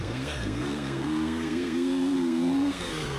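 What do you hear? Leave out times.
GasGas 450 motocross bike's single-cylinder four-stroke race engine, built with a ported and polished head, a high-compression piston and a tuned ECU, revving hard under load.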